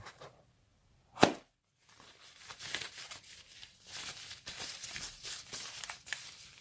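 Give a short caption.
Gloved hand squishing and pressing foamy slime in a bowl, a wet crackling and popping that comes and goes.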